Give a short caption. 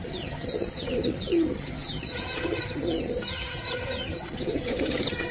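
Domestic pigeons cooing over and over in their nest boxes, mixed with many short, high squeaks of squabs begging to be fed.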